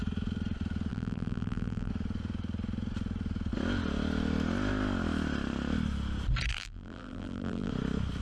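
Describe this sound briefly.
Honda CRF450 four-stroke single-cylinder dirt bike engine ticking over quietly.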